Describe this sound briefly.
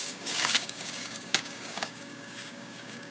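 A sheet of paper rustling and rubbing against a wooden tabletop as it is folded and creased by hand, in irregular short bursts with pauses between them. A faint steady electrical hum sits underneath.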